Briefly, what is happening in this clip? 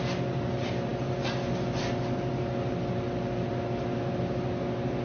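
A steady mechanical hum with several fixed tones from workshop equipment runs throughout.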